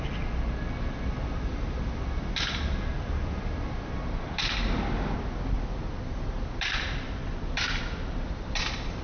Köln, Deutschland - Garten der Religionen / Garden Of Religions
Aus dem Garten sind die Geräusche der umgebenden Straßen zu hören, ein Krankenwagen, Autos. In einem Gebäude am Rand des Gartens arbeiten Handwerker.
From the garden the sounds of the surrounding streets are heard, an ambulance, cars. In a building at the edge of the garden working craftsmen.
21 July, 12:30